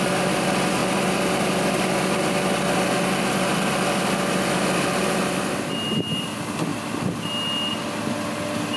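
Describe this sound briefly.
Fire brigade aerial ladder truck's engine running steadily with a few constant tones while the turntable ladder is worked.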